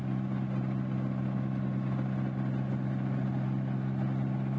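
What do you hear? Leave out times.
Rice combine harvester's diesel engine running loud and steady.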